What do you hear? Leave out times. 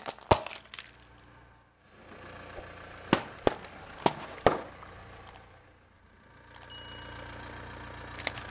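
Objects crushed one after another under a car tyre, with a steady engine idle beneath: five bursts of sharp cracking and snapping with short breaks between them.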